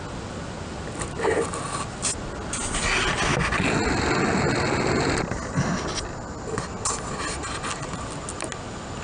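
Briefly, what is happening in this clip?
Close rustling and scraping with a few sharp clicks.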